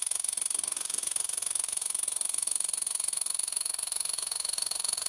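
Anton six-cylinder V model steam engine running fast on compressed air: a rapid, even exhaust chuffing with a steady high hiss.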